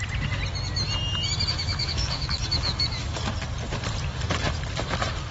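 Hoofbeats of a cantering horse on loose arena dirt, growing stronger and closer in the second half as the horse comes around a barrel, over a low steady rumble.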